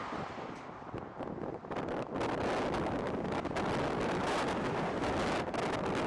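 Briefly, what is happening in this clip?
Outdoor wind buffeting the microphone over vehicle noise.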